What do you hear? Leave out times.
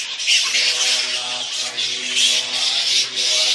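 A roosting colony of flying foxes squabbling: a constant harsh, rasping chatter of many overlapping calls.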